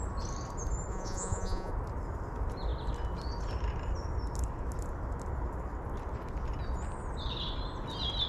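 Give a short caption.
Small birds chirping in short scattered bursts over a steady low outdoor rumble.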